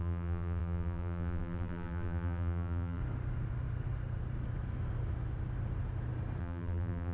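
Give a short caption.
Motorcycle engine running steadily at a cruise, with wind and road noise from riding.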